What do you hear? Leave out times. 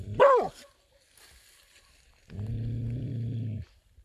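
Border Collie puppy vocalising.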